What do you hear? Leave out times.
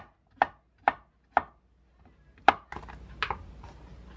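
Chef's knife cutting on a wooden cutting board.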